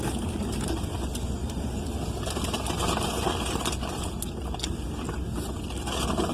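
A car's cabin while the car creeps forward: a steady low engine and road rumble, with scattered light crackles and rustles.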